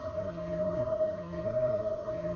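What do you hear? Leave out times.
Steady 625 Hz sine tone from a loudspeaker driven by a function generator, sounding into a perspex tube closed at one end, tuned so that the tube resonates with a standing wave.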